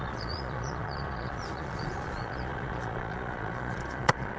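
Steady low hum of a distant Airbus A330's Rolls-Royce Trent jet engines at low power, with a small bird chirping repeatedly in short high notes during the first three seconds. A single sharp click about four seconds in.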